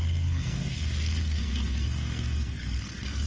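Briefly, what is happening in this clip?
Lifted off-road truck on oversized tyres, its engine revving hard as it drives through loose dirt.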